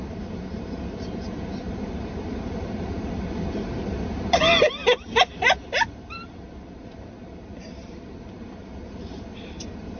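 Steady low hum of a car running, heard inside the cabin, with a burst of loud laughter from two people about halfway through.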